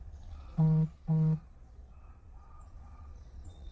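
Two short, steady low honks of a vehicle horn in quick succession, over a steady low street background with faint bird chirps.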